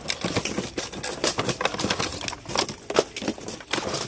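Small Halloween lanterns clinking and clattering against one another as they are rummaged through and picked out, a quick run of sharp clicks throughout.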